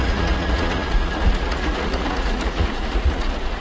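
Steady rain patter, a dense crackle, with faint held tones underneath and a few low thumps, slowly getting quieter.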